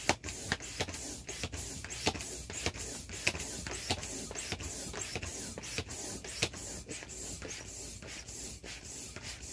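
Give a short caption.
Air pump running steadily, blowing air through a hose into a vinyl inflatable ATV, with constant crinkling and crackling of the vinyl as it unfolds and fills.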